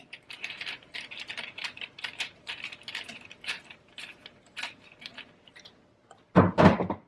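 Screwdriver turning the ground screw on an old electrical outlet: a quick, irregular run of light metallic clicks and scrapes, then one louder knock near the end.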